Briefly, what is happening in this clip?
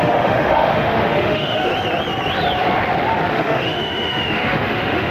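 Studio audience applauding and cheering.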